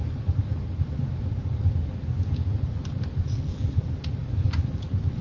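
A steady low rumble, with a few faint clicks in the second half as deco mesh is handled and pushed into a wreath form.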